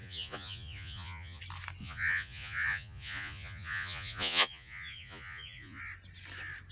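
A horse grazing close by, tearing and chewing short grass in irregular crunchy bites, with small birds chirping in the background. One loud, brief rush of noise comes a little past halfway.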